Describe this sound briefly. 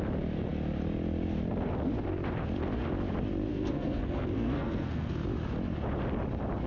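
Off-road motorcycle engine running hard and revving up and down as the throttle is opened and eased over a rough cross-country course, with a few brief drops in the sound.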